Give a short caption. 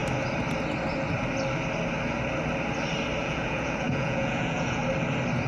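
Steady low outdoor background rumble.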